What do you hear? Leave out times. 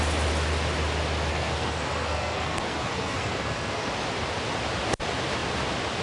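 Fast stream rushing over rocks.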